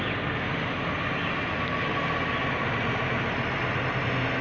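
Diesel engine of a Volvo wheeled excavator running steadily while it digs.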